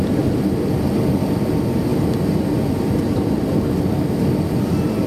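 Airbus A319 cabin noise on final approach: a steady low rumble of the jet engines and air rushing past the fuselage, heard from a seat over the wing.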